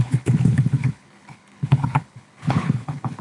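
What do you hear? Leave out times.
Typing on a computer keyboard in four short bursts of key clatter.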